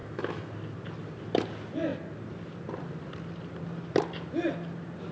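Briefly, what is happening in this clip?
Tennis rally on a clay court.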